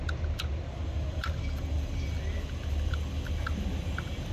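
Screwdriver working the wire terminal screws of a plastic 32 A double-pole isolator: a few short clicks and ticks, one sharper click about one and a half seconds in, over a steady low rumble.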